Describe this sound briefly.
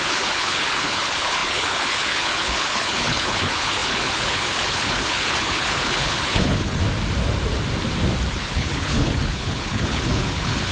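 Heavy tropical rain falling steadily on grass and banana leaves.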